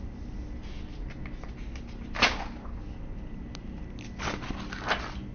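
Paper pages in a ring binder being turned, two rustling page turns about two and a half and four and a half seconds in, over a faint low hum.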